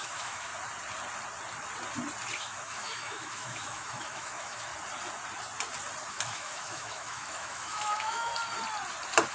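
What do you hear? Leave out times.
A spatula stirring pork, potatoes and cabbage in a wok of simmering pochero sauce: wet sloshing with occasional clicks of the spatula against the pan. Faint voices come and go in the background.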